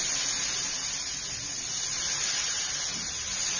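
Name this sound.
frying food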